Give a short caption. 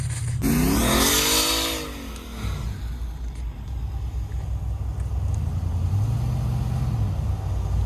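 Off-road Toyota pickup's engine running low and steady as it crawls through a muddy rut.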